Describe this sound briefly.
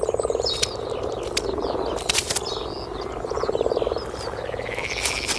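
Common frogs (grass frogs) croaking.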